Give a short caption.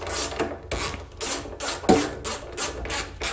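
Hand socket ratchet clicking in short, repeated back-and-forth strokes, running nuts down onto the carburetor mounting studs.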